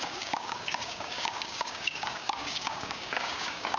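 Irregular sharp smacks and taps of a one-wall handball rally: the rubber ball struck by hand and bouncing off the wall and court, mixed with sneakers scuffing and stepping on asphalt.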